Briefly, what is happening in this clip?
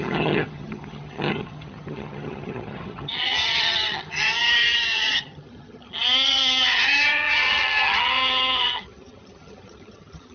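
Sheep bleating: several long, wavering bleats.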